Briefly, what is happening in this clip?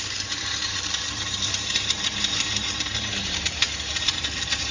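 Stick (arc) welding on a steel truck rim.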